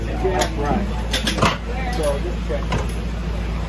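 Indistinct voices talking over a steady low rumble that begins abruptly at the start, with a few sharp clicks.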